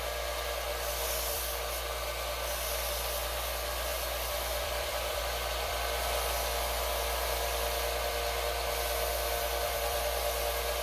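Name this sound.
belt sander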